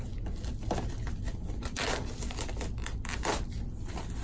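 Plastic shrink wrap being torn and peeled off a Blu-ray steelbook case, crinkling irregularly with a few sharp crackles, the loudest about two seconds in.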